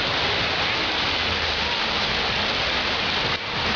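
Steady hiss of heavy rain, the level dipping briefly near the end.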